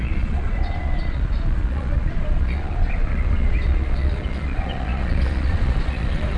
中琉紀念公園, Hualien City - Sitting in the park
Traffic Sound, Birdsong, Elderly people are listening to the sound of radio programs, Junior High School Students
Please turn up the volume
Binaural recordings, Zoom H4n+ Soundman OKM II
Hualien County, Taiwan, February 2014